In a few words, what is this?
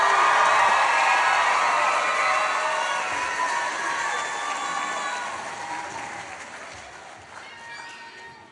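haka chant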